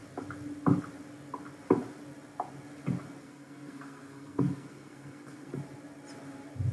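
About ten light knocks and clicks at irregular intervals over a faint low steady hum; the sharpest come near the start, around a half and one and a half seconds in, and about six and a half seconds in.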